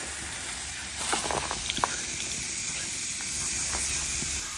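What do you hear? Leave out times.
Steady sizzling hiss from a hot clay comal.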